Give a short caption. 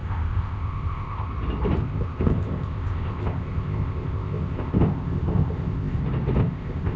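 Interior running noise of an N700S Shinkansen train.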